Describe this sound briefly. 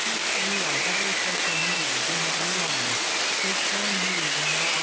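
Steady rain falling, with a low voice speaking continuously underneath it.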